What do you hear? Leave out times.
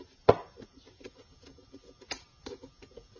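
Metal clicks and ticks of a valve spring compressor's threaded rod and adapter cup being handled while the adapter is swapped.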